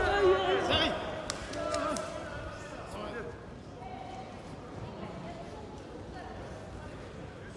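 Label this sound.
judo match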